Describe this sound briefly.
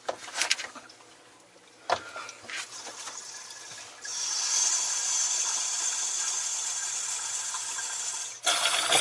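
Distilled water poured from a plastic bottle into the cells of a lead-acid starting battery that was low on water.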